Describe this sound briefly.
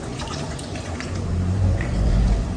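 Kangal dogs lapping water from a bowl: a quick, steady run of small wet laps and splashes.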